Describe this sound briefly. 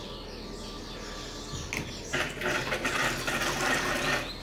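Water running from a tap into a sink, with irregular splashing and dripping as something is washed by hand.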